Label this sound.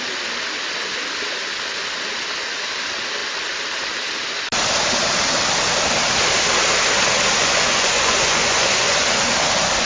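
waterfall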